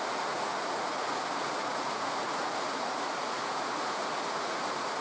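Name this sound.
rain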